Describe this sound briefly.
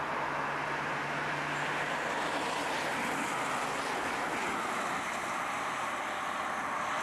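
Steady road traffic noise: cars and vans driving past, tyres and engines, with no clear siren.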